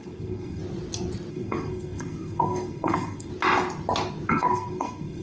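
A spoon knocks on the rim of a bowl about nine times, quick sharp taps each with a short ring, shaking the last of the washed poha out into the pan of hot milk.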